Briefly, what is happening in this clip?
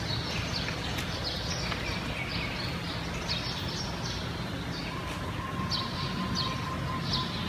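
Outdoor ambience: small birds chirping over and over in short high notes above a steady low background rumble.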